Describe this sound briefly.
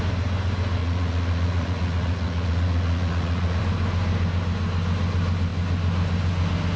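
Diesel freight locomotive drawing closer with its engine running in a deep steady drone.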